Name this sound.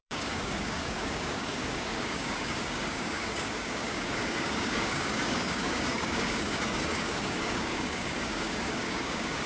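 rain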